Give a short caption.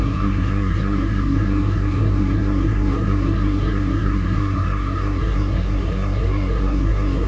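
Steady hum of running aquarium equipment.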